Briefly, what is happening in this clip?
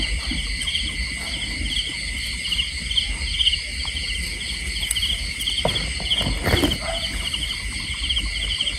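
A steady chorus of insects chirping in rapid, even pulses, with a few brief rustles of dry grass and stalks.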